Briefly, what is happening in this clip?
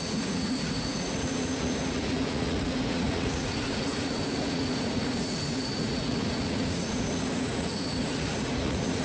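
Passenger coach rolling along the track at speed: a steady rumble of wheels on rails, with short high-pitched wheel squeals coming and going.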